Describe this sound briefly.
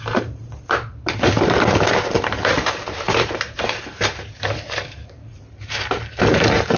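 Plastic seed pouch crinkling as it is handled and shaken out.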